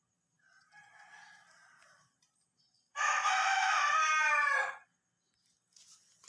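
A rooster crowing: one loud crow lasting about two seconds, starting about three seconds in, with a fainter call before it. A few light knocks near the end.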